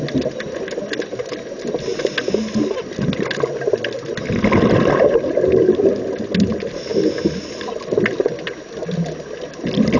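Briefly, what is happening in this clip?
Scuba diver breathing through a regulator, heard underwater: a faint hiss at each inhalation.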